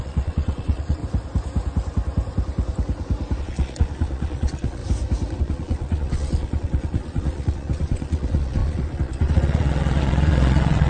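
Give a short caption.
Motorcycle engine running steadily with a rapid, even pulsing.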